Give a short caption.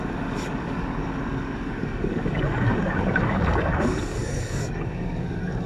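Air escaping underwater from a ship's stern tube air seal.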